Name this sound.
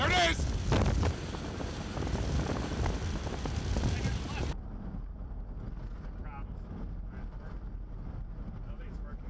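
wind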